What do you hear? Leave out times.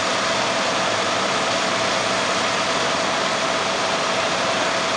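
Steady, unbroken mechanical running noise of fire apparatus engines and pumps at a working fire, a constant hum with a few steady tones in it.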